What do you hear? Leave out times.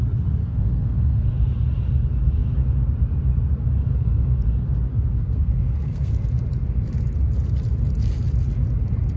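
Steady low rumble inside a Shinkansen bullet train cabin.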